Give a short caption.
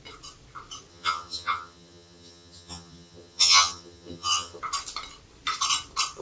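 Close-up eating sounds: chewing and mouth clicks in short clusters, with a few clinks of a metal fork on a plate.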